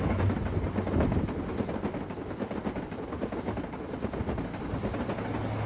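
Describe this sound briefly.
HST (InterCity 125) passing: the leading Class 43 power car's diesel engine drones as it goes by, over steady wheel-on-rail noise from the coaches.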